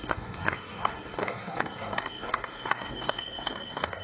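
Marathon runners' shoes slapping on the asphalt as a crowd of them passes, mixed with spectators' voices and clapping. Sharp cracks come about three times a second over a steady patter, with a thin steady high tone underneath.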